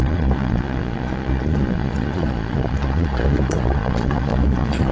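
Wind buffeting the microphone in uneven gusts, over a low steady hum.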